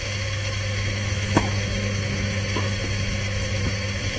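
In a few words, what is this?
tennis ball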